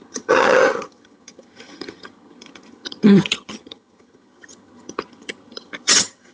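Wet mouth sounds of a person eating soft, creamy durian flesh: chewing with small lip smacks, a few short louder mouth noises, and a sharp suck as she licks her fingers about six seconds in.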